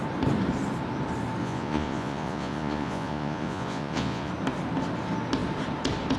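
Chalk writing on a chalkboard: the scratch of chalk strokes, with several sharp taps as letters are written.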